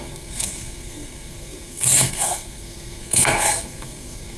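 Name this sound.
knife chopping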